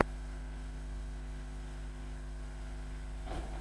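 Steady electrical mains hum, a low buzz with many evenly spaced overtones, with one short knock just after the start.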